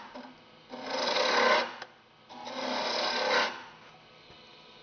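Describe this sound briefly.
Wood-turning gouge cutting a chair-leg spindle spinning on a lathe.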